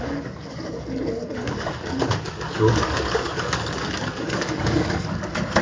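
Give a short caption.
Domestic pigeon cooing on its nest, with light rustling of the straw nest material.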